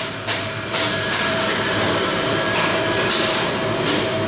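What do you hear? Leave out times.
Relays in a 1971 Flohr Otis relay-type lift controller clicking and clacking in irregular clusters, over a steady machinery hum with a constant high whine.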